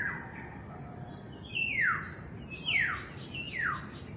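Black-naped oriole giving a series of harsh calls that slide downward, about one a second. The loudest come from about one and a half seconds in, over a steady background hiss.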